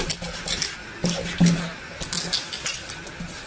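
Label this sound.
paint marker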